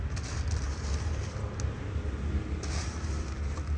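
Steady low outdoor rumble, with a few faint short rustles and scrapes.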